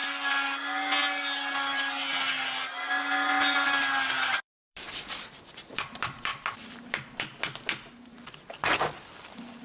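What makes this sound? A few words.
rotary tool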